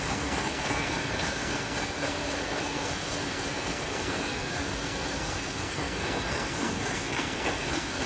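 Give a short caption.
Freight cars of a long mixed freight train rolling past close by: a steady rumble of steel wheels on rail with clickety-clack over the rail joints.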